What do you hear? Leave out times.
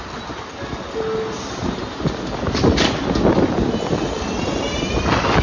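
R188 subway train rumbling over elevated track.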